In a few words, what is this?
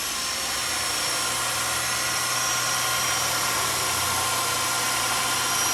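RC helicopter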